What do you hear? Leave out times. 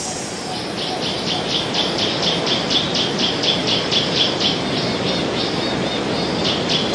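Forest wildlife ambience.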